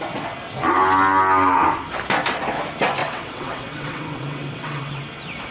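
Water buffalo mooing: one loud call lasting about a second, starting about a second in. A couple of sharp knocks follow, then a quieter low call.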